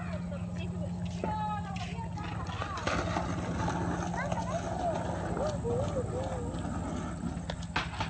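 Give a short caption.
A young child's high voice chattering in short bits, over a steady low hum.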